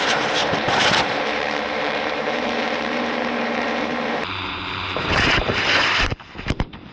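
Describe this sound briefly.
Firecrackers packed inside a large plastic water jug going off.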